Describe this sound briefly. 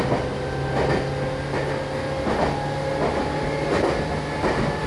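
Meitetsu electric train heard from inside the passenger car, picking up speed: the traction motor whine rises steadily in pitch, over a running rumble with wheels clicking over rail joints.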